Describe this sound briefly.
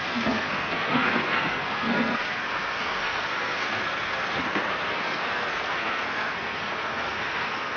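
Steady heavy rain.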